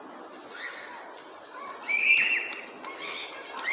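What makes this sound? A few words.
cry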